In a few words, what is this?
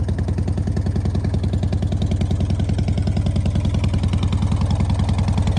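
motorcycle engine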